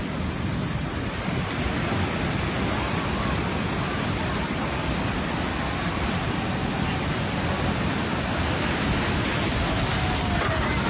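Heavy ocean surf breaking on the shore as a steady rushing noise, with wind on the microphone, growing a little louder near the end.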